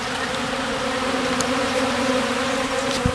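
Many honey bees buzzing close by, a steady hum that slowly swells, with a soft low bump near the end.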